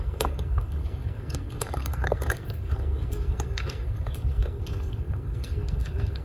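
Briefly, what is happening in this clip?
Several cats and kittens chewing dry kibble, a faint, irregular patter of small crunches and clicks over a steady low rumble.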